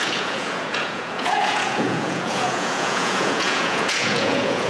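Ice hockey play in a rink: several sharp knocks and thuds of puck, sticks and players against the boards and ice, over a steady noisy background of the rink.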